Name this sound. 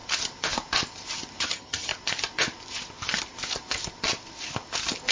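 playing cards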